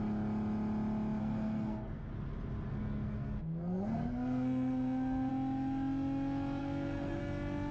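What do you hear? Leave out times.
Infiniti G35 coupe's VQ V6 through a straight-pipe exhaust, heard from inside the cabin.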